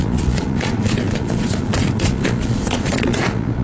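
A deck of tarot cards being shuffled by hand: quick, irregular flicks and slaps of card on card that stop about half a second before the end.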